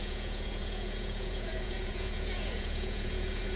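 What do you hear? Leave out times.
Steady low engine hum, as of a motor idling.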